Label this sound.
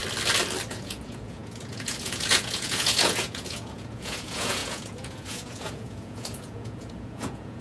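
card pack wrapper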